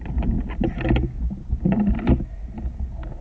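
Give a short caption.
Underwater noise of a freediver swimming with a speargun: a low rush of water against the camera housing, with many irregular clicks and knocks.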